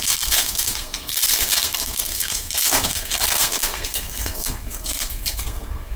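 Foil wrapper of a Panini Prestige football card pack crinkling in the hands and being torn open, with the loudest rip about two and a half seconds in. Softer rustling follows near the end.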